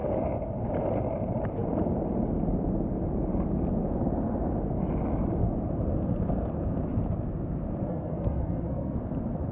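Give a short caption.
Skateboard rolling on pavement on a shredded wheel.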